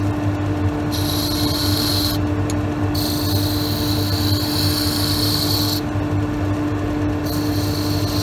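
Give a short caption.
Wood lathe running with a steady motor hum while a hand-held turning tool cuts the spinning wooden drawer knob, the cutting hiss coming and going in stretches as the tool is pressed in and lifted off.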